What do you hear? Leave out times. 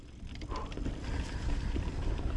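Mountain bike rolling fast over rough trail: a steady loud rumble of tyres and frame, with constant clicking and rattling as the bike jolts over roots and rocks. It starts suddenly as the bike gets going.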